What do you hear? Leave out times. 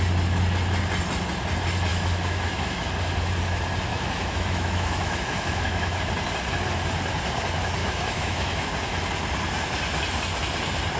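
Freight train wagons rolling past on the rails, a steady rumble of wheels on track.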